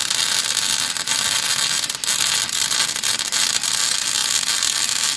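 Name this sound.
MIG welder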